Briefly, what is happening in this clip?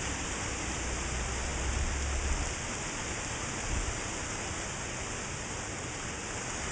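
Heavy tropical-storm rain falling steadily, a dense, even hiss.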